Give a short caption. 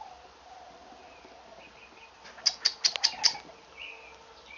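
High-pitched animal chirps and squeaks scattered throughout.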